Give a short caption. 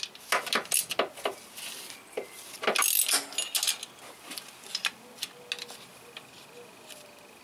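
Metal tools and engine parts clinking and clicking in short, irregular taps as a wrench and gloved hands work the timing-belt tensioner pulley and its bolt, with a few louder clinks scattered through.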